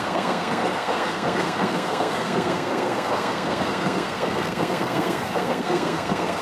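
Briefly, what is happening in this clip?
Keihan 3000 series electric train approaching round a curve and passing close by.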